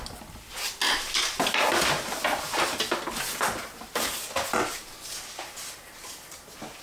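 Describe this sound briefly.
Household handling noise at a chest of drawers: irregular knocks, clicks and paper rustles as objects are picked up and set down on its top.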